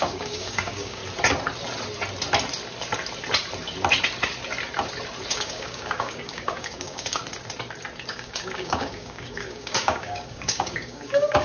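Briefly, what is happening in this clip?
Metal spoon stirring in a small steel pot on a gas stove, clinking and scraping against the sides again and again.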